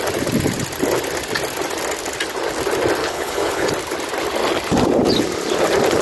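Bicycle rolling along on a flat tyre, with wind buffeting the microphone and a couple of light clicks. A louder gust of wind noise comes about five seconds in.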